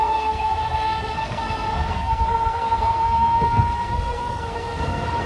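Remote-control speed boat's motor whining at high speed as the boat runs across the pond, a steady high-pitched tone that wavers slightly in pitch, easing a little then growing louder again near the end as the boat comes closer.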